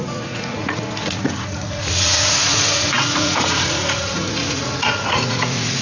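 Hot braai coals hissing and sizzling as liquid from the oil-coated whole pig drips onto them. The hiss swells in about two seconds in, with a few sharp crackles.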